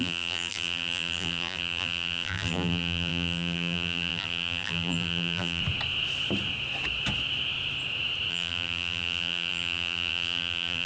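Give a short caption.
Steady high-pitched insect buzzing that runs on without a break, with a few sharp clicks and knocks scattered through it.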